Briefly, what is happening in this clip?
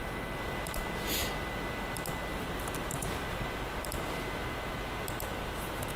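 Scattered faint computer mouse clicks, several in quick pairs, over a steady low hiss with a faint high whine.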